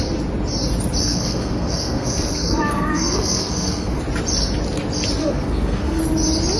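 Small birds chirping repeatedly in short high-pitched bursts over a low, steady hum of outdoor background noise.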